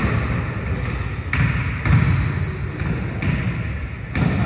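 Basketballs bouncing on a gymnasium's hardwood floor: about five separate thuds at irregular intervals, over the low background of players moving about the court.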